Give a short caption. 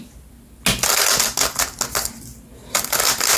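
Rapid clicking and clacking of a WR M 2021 Maglev 3x3 speedcube being turned at speed, not yet lubricated.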